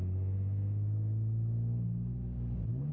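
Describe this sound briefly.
Nissan 350Z's 3.5-litre V6 heard from inside the cabin, revving up and falling back again and again during spirited driving.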